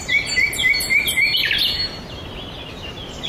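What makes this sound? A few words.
songbird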